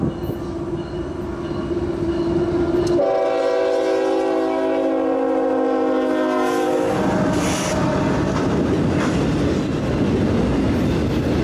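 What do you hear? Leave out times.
Nathan K5HL air horn on a CSX GE ES44AH locomotive: the tail of one blast.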